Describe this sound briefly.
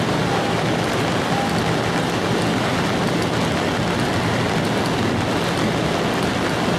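Steady rain falling on the station platform and tracks, an even hiss.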